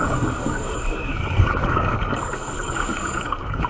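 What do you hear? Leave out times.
Scuba diver breathing through a regulator underwater: hissing inhalations and bubbling, gurgling exhalations.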